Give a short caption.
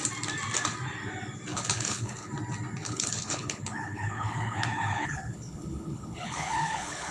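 Roosters crowing and chickens clucking over and over.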